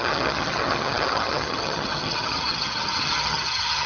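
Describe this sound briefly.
Kubota farm tractor's diesel engine running steadily under load as it drags a disc harrow and pushes soil with its front blade.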